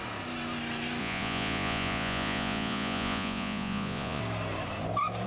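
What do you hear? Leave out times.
Pickup truck doing a burnout: the engine is held at high revs that climb, hold, sag and climb again, over the hiss of a spinning rear tyre.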